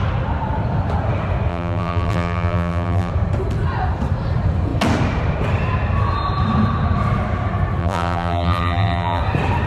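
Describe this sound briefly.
Sharp thuds echoing in a large hard-walled hall, three in all.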